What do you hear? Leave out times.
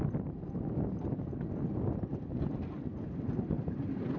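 Quarter-scale miniature railway train rolling along its track, heard from an open riding car: a steady rumble of steel wheels on rail.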